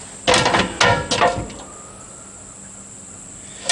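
A few sharp clunks and rattles of tools being handled as an orange mallet is picked up from beside the ladder, with a couple more knocks near the end.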